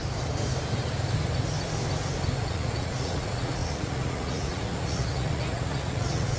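Steady low hum with a faint high chirp repeating about once a second.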